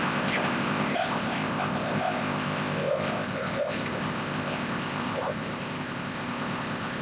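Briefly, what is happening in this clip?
Small petrol engine of a portable water pump running steadily at constant speed, pumping muddy water out of a flooded excavation for a broken water main.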